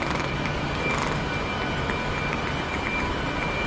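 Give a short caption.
Steady hum and rumble of trains standing at the platforms of a large station.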